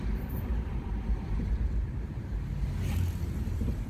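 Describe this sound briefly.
Low, steady rumble of a moving car's road and engine noise.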